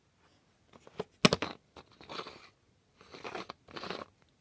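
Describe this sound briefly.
Hard plastic Lego bricks clicking, knocking and scraping as they are handled on a baseplate.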